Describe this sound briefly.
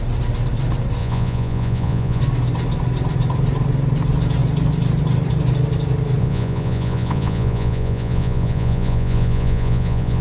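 Steady low hum of room background noise, with faint quick ticking throughout.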